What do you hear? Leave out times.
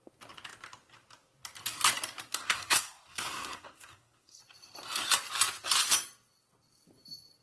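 Metal cutlery and kitchen utensils clattering and rattling in the utensil holder of a wire dish rack as a hand rummages through it and pulls out a large spoon. The rattling comes in three spells.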